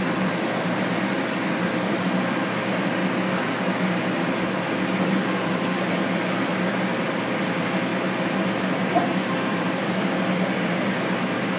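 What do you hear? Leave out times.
Hurco BMC 20 CNC machining centre cutting metal, its spindle and tool running under a flood-coolant stream as a steady hum with splashing. A few brief ticks come through the cutting noise.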